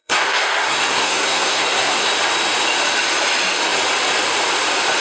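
Loud, steady rushing noise of a running machine, with a faint high whine through it, starting suddenly.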